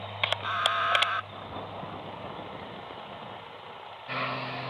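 Propeller aircraft engine drone as a light plane flies low, steady with a low hum, broken about half a second in by a few sharp clicks and a short high tone. The sound changes abruptly near the end to another aircraft's steady engine drone.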